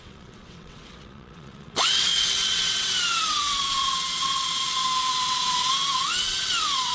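A high-pitched motor whine starts suddenly about one and a half seconds in and slowly sinks in pitch. Near the end it rises briefly, falls again and then cuts off. Before it there is only a faint hiss.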